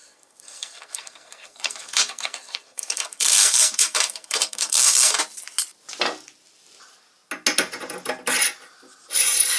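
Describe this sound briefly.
Steel workshop sounds in short separate bursts, about a dozen in all: metal parts clinking, scraping and being handled.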